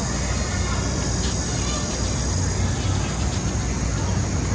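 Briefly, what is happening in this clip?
Steady low background rumble of city ambience.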